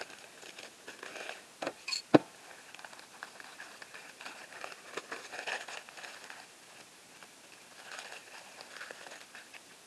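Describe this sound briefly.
Paper crinkling and scraping against a wet spray-painted surface, in several short crackly spells, with scattered sharp clicks.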